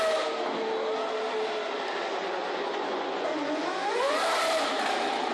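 Open-wheel single-seater race cars passing one after another, their engines running at high revs. About three and a half seconds in, one car's engine note climbs in pitch as it accelerates past.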